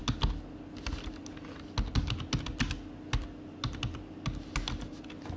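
Typing on a computer keyboard: irregular runs of key clicks with short pauses between them, as a few words are typed.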